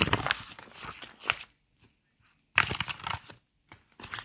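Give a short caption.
Spoon stirring thick, wet corn casserole batter in a disposable aluminium foil pan. The spoon scrapes and the foil crinkles in irregular strokes with short pauses between them.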